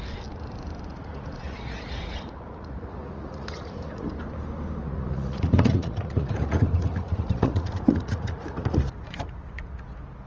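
Steady low hum of a bow-mounted electric trolling motor, with a run of loud clicks and metallic rattles from about five and a half to eight and a half seconds in as fishing tackle is handled.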